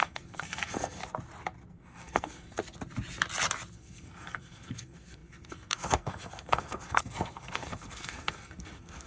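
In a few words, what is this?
paper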